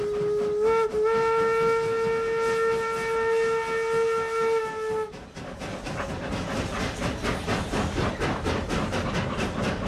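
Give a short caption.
Two 1875 wood-burning steam locomotives working hard up a steep grade, their exhaust chuffing quickly and heavily.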